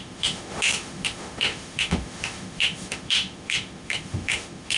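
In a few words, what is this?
finger snapping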